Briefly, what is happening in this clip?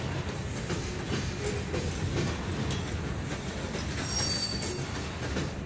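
Covered hopper freight cars rolling past on steel wheels: a steady rumble with the rhythmic clicking of wheels over rail joints.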